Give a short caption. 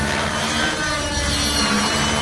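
Radio-controlled helicopter in flight, its rotor and drive whine rising and falling in pitch again and again as it flies aerobatic manoeuvres, over a steady low rumble.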